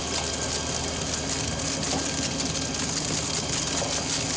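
eep ZSH 30 cylinder screw chipper running steadily under load, chipping sawmill offcuts: a loud, even drive hum under a dense crackle of coarse wood chips being thrown out onto the pile.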